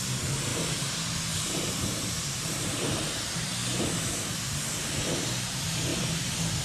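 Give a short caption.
Gravity-feed air spray gun spraying paint, likely a light tack coat, with a steady hiss of air and atomised paint.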